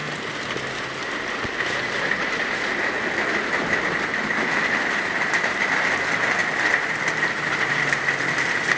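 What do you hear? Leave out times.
A hail storm with rain: a dense hiss of countless small hailstones striking tiled patio and ground, with many sharp ticks.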